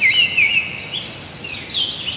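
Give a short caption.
Small birds chirping and trilling in quick, varied phrases.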